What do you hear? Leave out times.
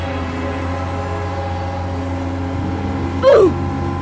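A steady, engine-like drone.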